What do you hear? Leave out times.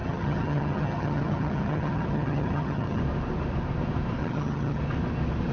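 Freight train of covered hoppers and flatcars rolling steadily past, a continuous low rumble of its wheels on the rails.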